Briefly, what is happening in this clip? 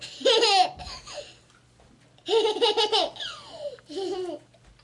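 Toddler laughing in four high-pitched bursts with short pauses between them.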